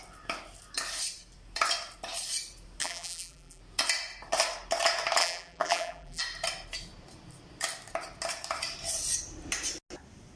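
A metal spoon scraping and knocking inside a stainless steel mixer-grinder jar as thick ground green gram batter is scooped out, in a quick irregular run of scrapes and clinks that stops about a second before the end.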